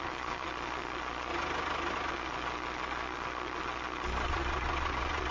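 Tractor engine running steadily, its low rumble getting louder about three and a half seconds in.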